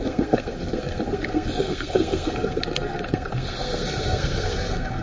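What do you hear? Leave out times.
Underwater sound picked up through a camera housing: a steady low water rumble.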